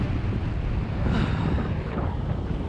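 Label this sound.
wind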